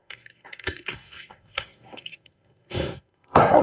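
Kitchen handling noises: a string of small clicks and taps, a short rustle about three seconds in, and a loud knock just after, as bottles and containers are picked up and set down on the counter.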